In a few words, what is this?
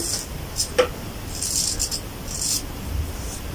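safety razor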